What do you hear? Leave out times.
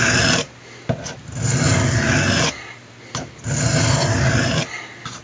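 German army knife blade being drawn across a 300-grit diamond sharpening plate.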